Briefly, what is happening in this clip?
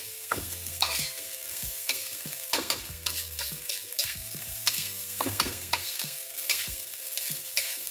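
Fried rice sizzling in a dark steel wok while a metal wok spatula stirs and tosses it, scraping and clacking against the pan many times.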